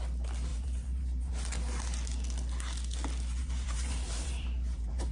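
Paper and plastic plant wrapping rustling and crinkling in short bursts as wrapped pots are handled and lifted out of a cardboard box, over a steady low hum.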